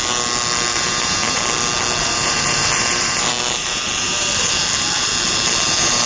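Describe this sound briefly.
Pen-style electric tattoo machine buzzing steadily as its needle lines skin.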